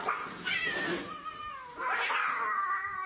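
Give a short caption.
Domestic cats fighting.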